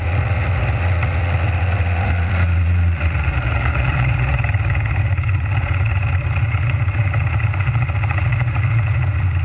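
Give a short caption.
Rotax 503 two-stroke twin engine of a Hy-Tek Hurricane 103 ultralight, turning a three-blade composite propeller while taxiing.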